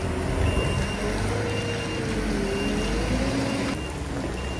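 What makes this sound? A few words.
telehandler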